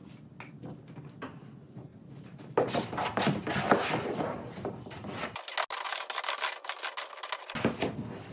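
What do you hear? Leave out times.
Epoxy gluing work: a wooden stir stick scraping around a plastic mixing cup as resin and hardener are mixed, and a plastic spreader scraping epoxy across plywood.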